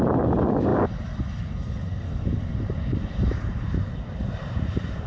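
Distant jet airliner rolling out on the runway after landing, its engines giving a steady low rumble with a faint high whine. Wind buffets the microphone loudly for the first second, then cuts off suddenly.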